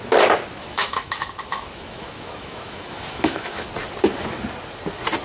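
A cardboard box being opened by hand: a short loud ripping sound a little under half a second in, then a quick run of small crackles and clicks, and a few separate sharp taps and clicks of cardboard and packing.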